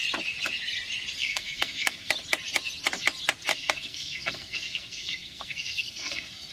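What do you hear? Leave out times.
Wooden club knocking on bamboo floor slats.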